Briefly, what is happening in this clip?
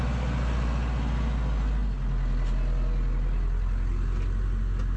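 Zetor tractor's diesel engine running steadily, heard from inside the cab.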